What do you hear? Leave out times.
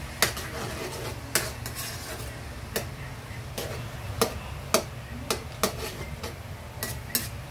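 Spatula stirring and scraping garlic around a metal wok.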